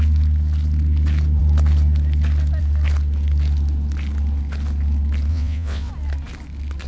gravel path, steps, birds
last in a walking line
guardian with a cigaret and his discreet impatience
Kyōto-fu, Japan, 1 November 2014, ~16:00